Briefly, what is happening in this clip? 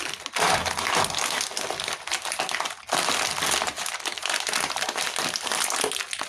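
Glossy plastic wrappers of Britannia Treat Jim Jam biscuit packets crinkling as hands squeeze and shuffle a pile of them. The crinkling is almost continuous.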